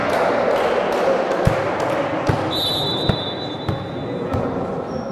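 Volleyball play in a gym: the ball thuds against hands or floor several times over a background of children's voices, and a referee's whistle sounds for about a second and a half near the middle.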